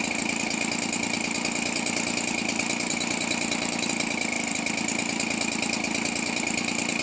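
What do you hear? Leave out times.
Weedeater Featherlite 17cc two-stroke engine, converted for RC aircraft use, idling steadily and evenly.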